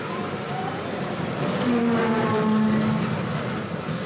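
Small electric motors of Kyosho Mini-Z radio-controlled cars whining and buzzing as they run around the track, swelling to their loudest for about a second midway.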